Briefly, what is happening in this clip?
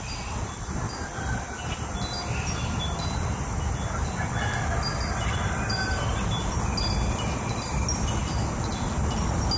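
Farm yard ambience: chickens calling faintly, with short high chirps scattered through, over a low steady rumble.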